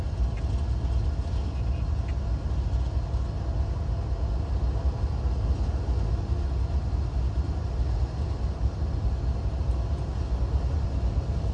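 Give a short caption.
Freight train cars rolling past: a steady low rumble.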